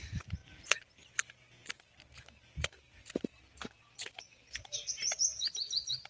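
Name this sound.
bird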